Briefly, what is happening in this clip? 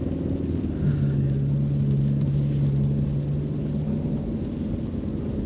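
Ford Mustang on the move.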